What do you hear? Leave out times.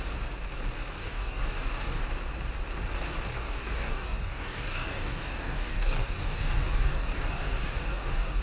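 A car driving through heavy rain, heard from inside.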